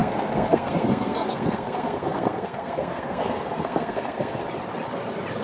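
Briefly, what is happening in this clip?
Chhattisgarh Express passenger train pulling out of the station and running, heard from an open coach doorway: a steady rumble of the wheels on the rails.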